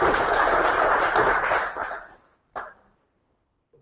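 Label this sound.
applause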